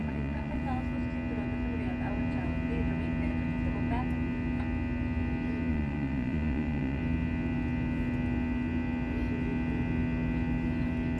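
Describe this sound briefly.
Airbus A321 cabin noise in the climb after takeoff: the jet engines and airflow make a steady drone, with a strong constant hum and several fixed tones over a low rumble.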